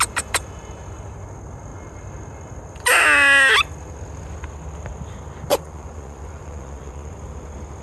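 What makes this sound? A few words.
squirrel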